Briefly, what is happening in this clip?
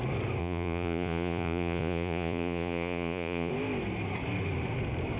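Super Late Model dirt race car's V8 engine heard from inside the cockpit at racing speed. The engine pitch rises and falls again and again as the driver gets on and off the throttle, over a steady rush of noise.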